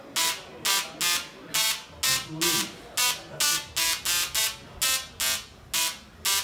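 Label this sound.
Tesla coil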